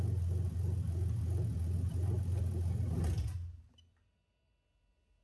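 Toyota 2JZ-GE VVT-i 3.0-litre inline-six idling steadily, then stalling about three seconds in and dying away within half a second. The stall is caused by the scan tool commanding the VVT-i oil control valve open on the warm engine, a sign that the valve and its wiring are working.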